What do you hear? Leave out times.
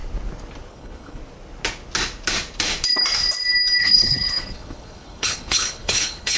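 Hammer striking a punch and screwdriver, metal on metal, knocking a part down onto a VW 020 transmission shaft's splines. The blows come in irregular clusters.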